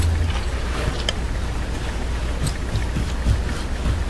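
A few faint, light clicks and scrapes of a craft knife cutting through polymer clay, over a steady low hum.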